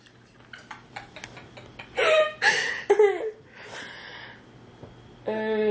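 A woman's voice laughing: short high squeals and gasps about two seconds in, then a long held vocal note near the end.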